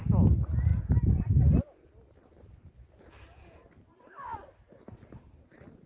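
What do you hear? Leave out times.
Children's voices calling out and chattering.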